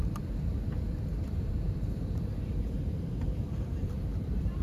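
Steady low rumble of airliner cabin noise from the jet engines and rushing air, with a faint steady hum above it.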